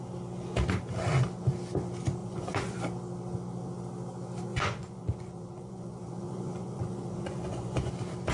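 Kitchen knife cutting raw butternut squash on a wooden cutting board: about ten irregular, sharp knocks of the blade on the board, with a steady low hum underneath.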